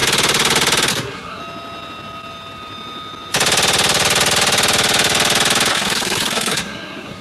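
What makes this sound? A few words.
minigun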